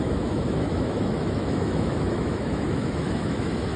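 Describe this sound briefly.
Ocean surf breaking on a beach, with wind rumbling on the phone's microphone: a steady, even wash of noise.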